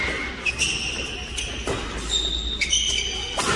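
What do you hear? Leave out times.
Badminton rally: racket strings striking the shuttlecock several times with sharp cracks.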